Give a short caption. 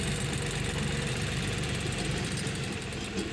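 Tractor engines running steadily, driving tractor-drawn forage harvesters that chop green fodder and blow it into trailers.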